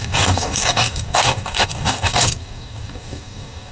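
Hands rummaging for a piece of wire among small items on a workbench: a run of short scrapes and rustles over the first two and a half seconds, the loudest about one and a half seconds in.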